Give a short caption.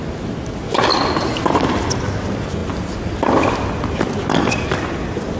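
A tennis ball being hit back and forth in a rally on a hard court.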